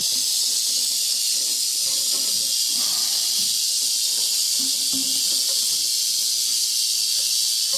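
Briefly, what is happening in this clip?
Western diamondback rattlesnake rattling continuously, a steady, even, high-pitched buzz that never lets up. Faint scattered knocks sit underneath it.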